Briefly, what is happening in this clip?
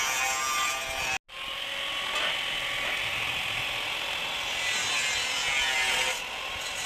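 Stick arc welding on sheet steel: the electrode's arc crackling and hissing steadily.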